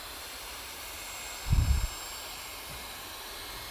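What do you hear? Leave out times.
MooSoo cordless handheld stick vacuum running, a steady rush of air with a high motor whine, with two dull knocks.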